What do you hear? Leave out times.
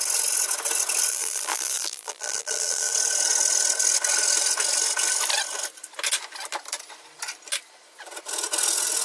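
Hand hacksaw cutting through a pine board in steady back-and-forth rasping strokes.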